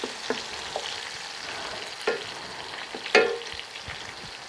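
Pork belly, pepper and chopped garlic frying in olive oil in a pan, a steady sizzle, with a utensil stirring and knocking against the pan a few times, the sharpest knocks about two and three and a half seconds in.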